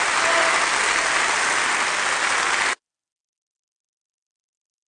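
Live concert audience applauding, which cuts off suddenly about three seconds in.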